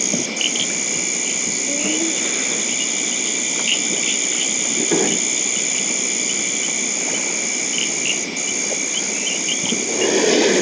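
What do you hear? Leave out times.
Nature ambience of insects: a steady high-pitched insect drone with scattered cricket chirps.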